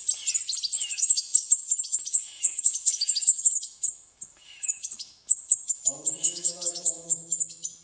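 Hand-reared European goldfinch fledglings calling for food while being syringe-fed: rapid, high, thin chirps, several a second, with short falling notes mixed in. A low human voice, held for about two seconds, joins near the end.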